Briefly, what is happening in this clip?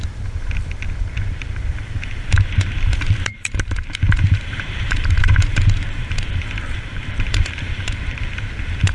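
Mountain bike riding fast down a rough dirt trail, heard through an action camera on the bike or rider.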